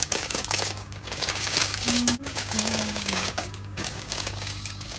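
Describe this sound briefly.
Plastic wrapper crinkling and crumpling as it is handled, in dense rapid crackles.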